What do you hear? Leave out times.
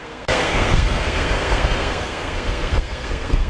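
Heavy diesel earthmoving machinery running steadily, with a steady engine hum.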